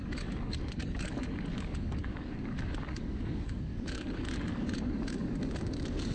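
Mountain bike ridden fast down a dirt trail: wind rushing over the microphone and tyres rolling, with frequent clicks and rattles from the bike.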